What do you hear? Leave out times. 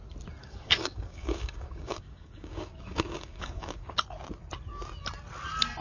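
Close-up crunching and chewing of crispy deep-fried silver carp, a run of irregular sharp cracks as the small fried bones break between the teeth.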